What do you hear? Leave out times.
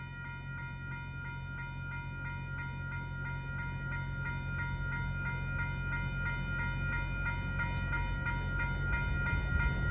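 Railroad crossing bell ringing in a quick steady rhythm while a freight train starts to creep through the crossing. The train's low rumble grows gradually louder.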